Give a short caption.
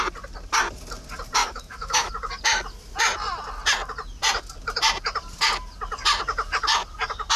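Fowl clucking.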